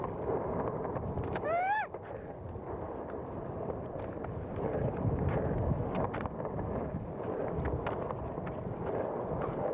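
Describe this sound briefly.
Skateboard wheels rumbling steadily over rough car-park asphalt.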